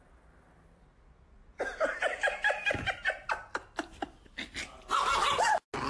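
Chihuahua yapping in a quick run of short, high barks, about four a second, starting about one and a half seconds in, mixed with a man's laughter.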